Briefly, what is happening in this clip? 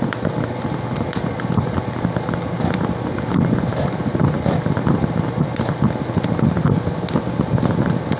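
Small fire crackling as white canvas plimsolls and paper burn on a grate, with irregular soft ticks and a few sharp pops spread through it.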